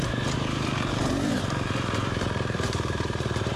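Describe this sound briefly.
KTM 250 dirt bike engine running under load on single track, revving up and falling back again and again with the throttle, over a steady drone.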